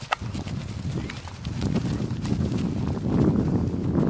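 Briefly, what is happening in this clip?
Horses moving about on pasture grass close by, their hoofbeats thudding irregularly and growing louder as they come nearer.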